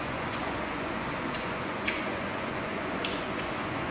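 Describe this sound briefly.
Eating sounds: irregular light clicks of chopsticks against a plastic compartment food tray, about nine in all, over a steady low hum.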